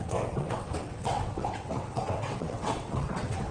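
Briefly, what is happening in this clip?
Horses' hooves clip-clopping on a concrete stable floor as several horses walk past.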